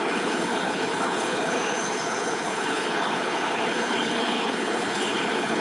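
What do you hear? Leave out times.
Manila LRT Line 1 light-rail train running along the elevated viaduct toward the listener, its rolling rumble blended into steady dense city traffic noise.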